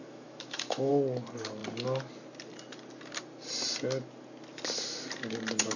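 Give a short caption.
Typing on a computer keyboard: irregular key clicks as a line of code is entered.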